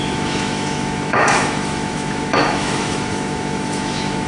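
Kitchen knife slicing through a rolled log of layered banana puri dough, the blade knocking down onto the cutting surface twice, about a second and a quarter apart.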